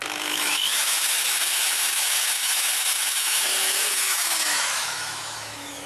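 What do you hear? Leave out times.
Metabo corded electric drill boring into a pine board.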